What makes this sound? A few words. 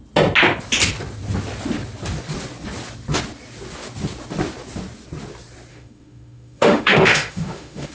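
pool balls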